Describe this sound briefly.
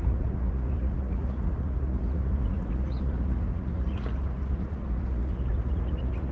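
Steady wind rumble on the microphone with water lapping against shoreline rocks, and faint scattered ticks.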